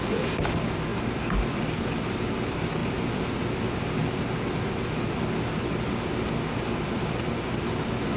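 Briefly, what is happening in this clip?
A few sharp knocks and clicks from a grapevine wreath and craft materials being handled on a worktable.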